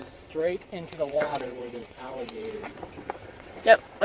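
People's voices talking indistinctly, quieter than close speech, with a short loud vocal burst near the end.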